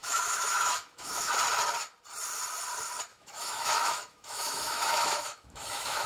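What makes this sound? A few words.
wood rasping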